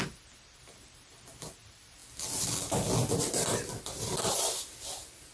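A single faint click, then a couple of seconds of irregular knocking and rustling as the CPAP hose and ozone joint adapter are pulled off and handled.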